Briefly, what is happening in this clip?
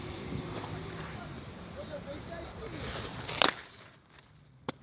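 Inline skate wheels rolling on concrete, a steady rumble.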